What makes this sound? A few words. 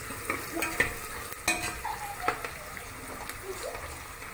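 frying food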